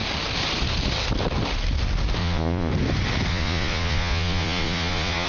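Strong storm wind buffeting the microphone with a low rumble, over a loud, steady rush of heavy rain and hail.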